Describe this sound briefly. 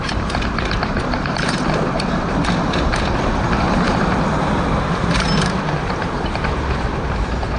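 Rolling noise of a bicycle ridden over asphalt and paving.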